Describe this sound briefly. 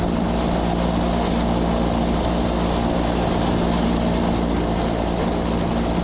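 Boat engine running at a steady cruising speed as the boat skims across shallow flats, a constant drone.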